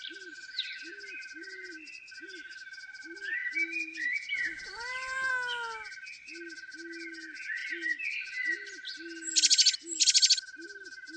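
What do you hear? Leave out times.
Nature ambience: birds chirping and twittering over a steady pulsing insect trill.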